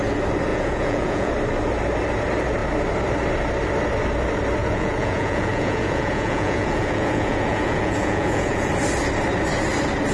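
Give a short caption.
MTR M-Train electric multiple unit heard from inside the carriage while running at a steady speed: a loud, even rumble of wheels on rail and running gear, with a faint steady high tone.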